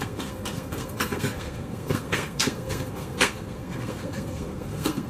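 Oracle cards being handled and thumbed through in the hands: a string of light clicks and taps, most in the first three and a half seconds, with a couple more near the end.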